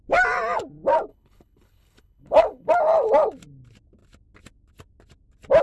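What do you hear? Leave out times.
A dog barking loudly, about seven barks in three bursts.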